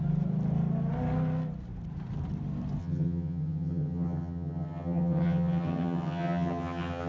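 Car engine heard from inside the cabin, revving under load: its pitch climbs about one and a half seconds in, eases off, then climbs steadily again through the second half.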